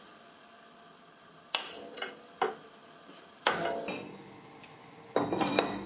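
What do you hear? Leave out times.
Metal parts and tools clinking and knocking as they are handled.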